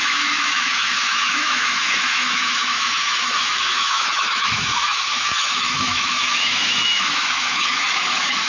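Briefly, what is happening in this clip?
Motorized Thomas & Friends toy train's small electric motor whirring steadily with a thin high whine as it runs along plastic track.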